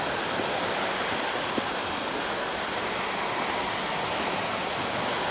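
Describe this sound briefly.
A steady hiss-like noise with no rhythm or speech.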